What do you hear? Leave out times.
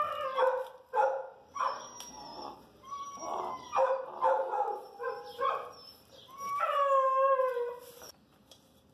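Two Pit Monster puppies yipping and barking in bursts while they tug at a bag on a broom, with whiny calls that slide down in pitch.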